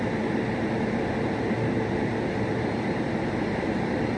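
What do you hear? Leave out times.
Steady, loud machinery hum of a train standing at the station, with a constant drone that does not change.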